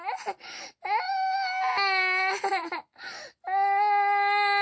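A two-year-old toddler crying in long wails, broken by gasping breaths about half a second in and again about three seconds in: a bedtime tantrum, crying so as not to go to sleep.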